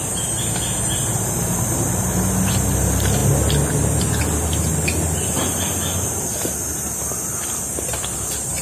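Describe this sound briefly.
A steady, high-pitched chorus of insects, with faint scattered clicks and taps underneath.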